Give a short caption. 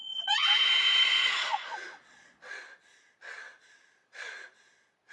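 A steady, high-pitched ringing tone slowly swells louder.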